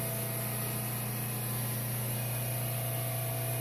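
Micro-hydro plant running under load: the Pelton and Turgo turbines turning the 30 kVA three-phase Marathon generator give off a steady low hum with fainter steady higher tones.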